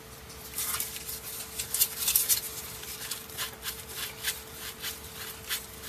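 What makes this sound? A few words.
bolt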